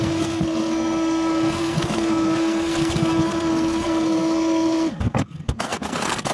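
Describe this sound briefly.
Shop vacuum running with a steady hum as its hose sucks up loose rust flakes from a van's floor pan.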